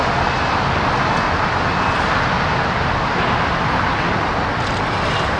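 Steady outdoor background noise, with no distinct knocks, crashes or voices.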